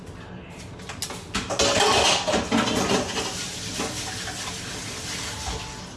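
Kitchen clatter of dishes and utensils being handled: a few light clicks and knocks, then a louder clattering, rustling burst about one and a half seconds in that tails off into a faint steady hiss.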